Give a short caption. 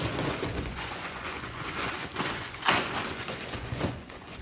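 Crinkly wrapping being crumpled and handled.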